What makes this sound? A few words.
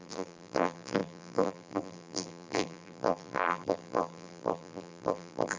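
spatula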